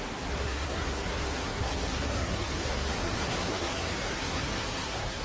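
Heavy rushing water, a steady dense noise with a strong low rumble underneath.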